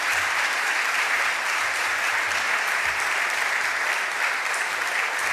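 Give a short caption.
Audience applause, steady and sustained, as a speaker finishes at the podium and the next one steps up.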